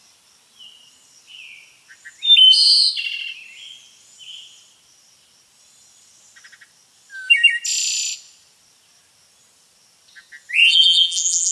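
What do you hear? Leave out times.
Songbird singing.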